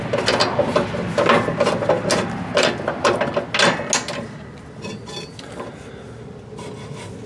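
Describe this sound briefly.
Hand socket ratchet clicking in rapid runs as a nut is turned.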